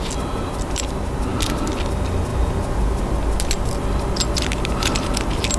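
Needle-nose pliers and thin stainless steel lure wire clicking and ticking irregularly as the wire is wrapped around a spinner's shaft, with a louder cluster of clicks about three and a half seconds in, over a low rumble.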